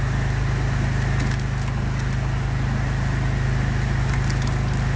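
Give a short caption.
Roto Sieve rotary drum screen running: a steady low drive hum with a constant crackle and scattered small ticks as wet abattoir screenings tumble along the turning drum's spiral flights.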